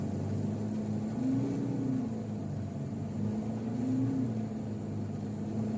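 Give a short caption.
Nova Bus LFS articulated city bus heard from inside the passenger cabin.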